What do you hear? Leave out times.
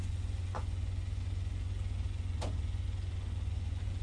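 Steady low hum, with a few faint isolated clicks as a small ice-fishing rod and spinning reel are handled over the hole.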